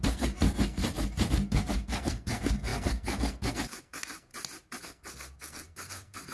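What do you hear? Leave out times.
Cloth rubbing wax polish into a leather shoe upper, with soft, uneven scuffs.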